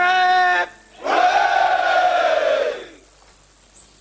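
Soldiers shouting together: a long held call, then many voices answering in one loud shout lasting about two seconds that slowly falls in pitch.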